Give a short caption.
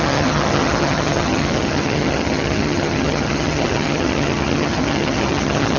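Mountain stream rushing and splashing over rocks in a small waterfall, a steady rush of water.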